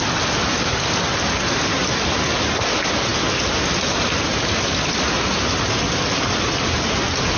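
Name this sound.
rain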